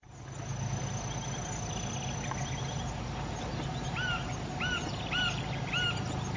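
A bird calling over and over, about two short rising-and-falling calls a second, starting about three and a half seconds in, over a faint low steady hum.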